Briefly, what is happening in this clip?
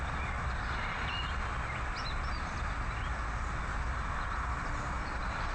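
Woodland ambience: a steady low outdoor rumble, with small birds chirping now and then.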